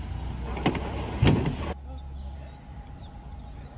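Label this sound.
boat engine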